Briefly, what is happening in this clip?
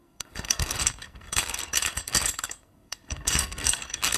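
Clear glitter slime being squeezed, folded and stretched by hand, with sticky clicks and crackling pops of trapped air.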